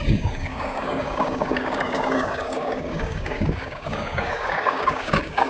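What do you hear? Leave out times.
Mountain bike being ridden along a dirt trail: continuous tyre and riding noise, with frequent clicks and knocks as the bike and chain rattle over bumps.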